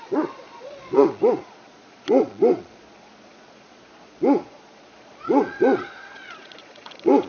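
Short hoot-like animal calls repeated every second or two, mostly in quick pairs, with a higher call near the middle.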